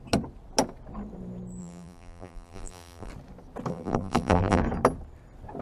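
Iron latch on an old wooden gate clicking as it is worked, followed by knocks and rattles as the gate is opened and shut, busiest about four to five seconds in.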